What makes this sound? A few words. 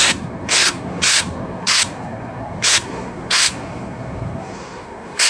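spray paint can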